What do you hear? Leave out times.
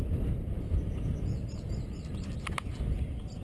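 Steady low rumble of a bicycle rolling across an iron railway bridge, mostly wind on the camera's microphone and tyre noise from the deck.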